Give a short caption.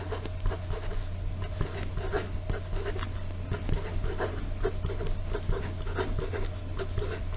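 The 18k gold nib of a Platinum President fountain pen scratching across notebook paper in fast, continuous handwriting strokes, over a low steady hum.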